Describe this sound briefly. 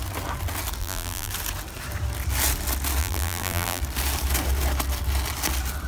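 White tissue paper packing crinkling and rustling as a handbag is handled and opened, with a few sharp clicks.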